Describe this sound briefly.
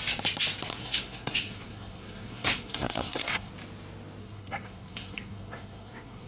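Two-and-a-half-week-old whippet puppies squeaking and whimpering as they wrestle, in short bursts of quick high squeaks.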